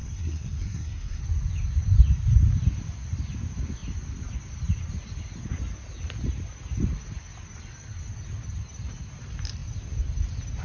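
Outdoor ambience of insects trilling steadily at a high pitch, with a low rumble underneath that is loudest about one and a half to two and a half seconds in.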